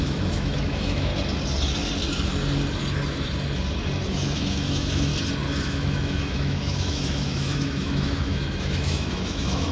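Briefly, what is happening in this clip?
A train of empty coal hopper wagons rolling past, a steady rumble of steel wheels and running gear on the track.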